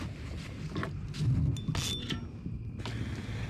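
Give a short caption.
Clicks, knocks and rustles of rod, reel and kayak hull being handled while a hooked fish is fought, with a few short hissy bursts in between.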